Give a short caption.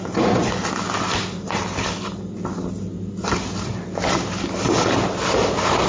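Hands handling unboxed ring light accessories.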